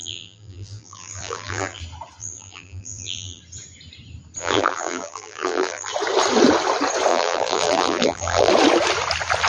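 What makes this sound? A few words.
water splashing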